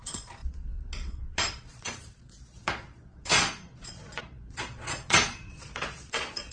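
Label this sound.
handling noise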